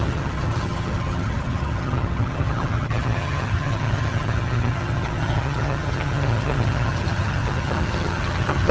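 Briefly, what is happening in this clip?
Heavy earthmoving machine's diesel engine running steadily under load, its pitch slowly rising and falling, with a couple of sharp knocks.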